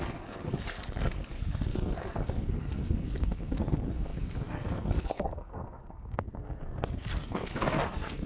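Choppy sea water splashing and sloshing around a camera held at the surface, with wind buffeting the microphone. The sound turns duller for a second or two about halfway through and again near the end.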